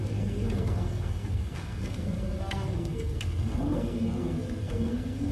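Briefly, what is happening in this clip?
Pork and seafood sizzling on a tabletop samgyupsal grill pan, with a few sharp clicks of utensils against the pan and plates.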